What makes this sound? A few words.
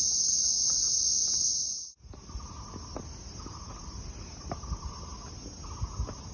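cicada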